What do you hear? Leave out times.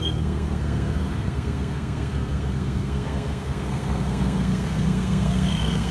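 Sports car engines rumbling at crawling speed.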